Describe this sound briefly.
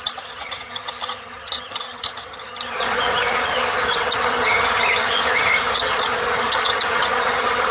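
Bees buzzing in a flowering bay laurel.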